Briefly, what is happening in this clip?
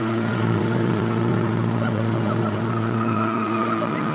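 Stock twin-turbo 2JZ-GTE straight-six of a Toyota Aristo with automatic transmission revving hard for a burnout, heard inside the cabin.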